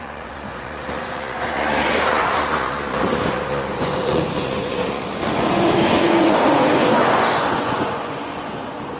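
Highway traffic heard from a moving car: steady road and wind noise, with two vehicles swelling loud as they pass, about two seconds in and again about six seconds in.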